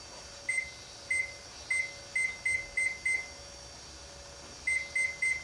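Microwave oven keypad beeping as its buttons are pressed to set the timer: ten short beeps, a quick run of seven followed by three more after a pause of about a second and a half.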